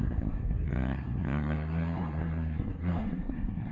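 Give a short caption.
Wind buffeting the microphone with a steady low rumble.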